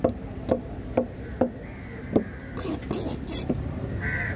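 Large knife chopping through barracuda flesh onto a wooden cutting board: five sharp knocks, about two a second, in the first half. A crow caws near the end.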